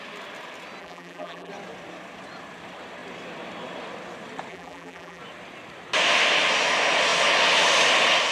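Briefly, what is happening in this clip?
Airbus A320 jet engines running at low taxi power as the airliner rolls past, a steady whine.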